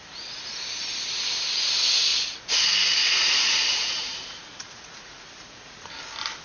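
A long breath close to the microphone: drawn in and growing louder for about two seconds, then breathed out more loudly and fading away. A few faint keyboard key clicks follow near the end.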